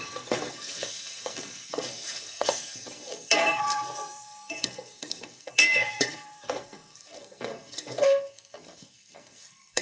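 Steel spoon stirring and scraping okra, onion and tomato with spice powders around a stainless steel pot, in irregular strokes with ringing metal clinks against the pot, over the sizzle of the vegetables frying.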